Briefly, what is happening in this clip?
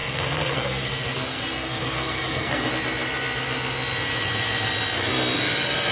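Table saw running with a steady high whine as the blade rips a walnut board to taper a table leg. The sound grows louder as the cut goes on.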